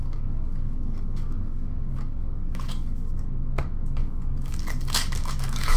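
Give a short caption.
Trading card pack wrappers torn open and crinkled, and the cards inside slid and shuffled against each other, heard as short spells of crackling and clicks.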